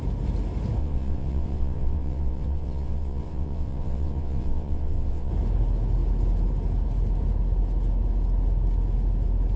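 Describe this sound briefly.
Steady low rumble of a car in motion, heard from inside the cabin: engine and tyre noise on a snow-covered highway.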